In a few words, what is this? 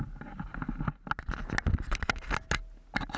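horse hooves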